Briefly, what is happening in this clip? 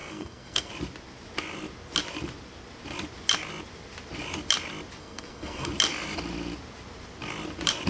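A 12 V windshield wiper motor, rigged as a high-torque steering servo, whirs back and forth in short runs as the remote control's steering wheel is turned left and back.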